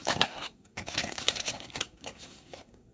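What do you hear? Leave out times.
Hands working a clear plastic blister pack and its cardboard card.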